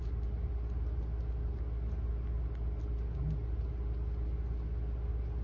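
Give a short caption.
Guinea pigs chewing fresh parsley: small irregular crunching clicks over a steady low hum.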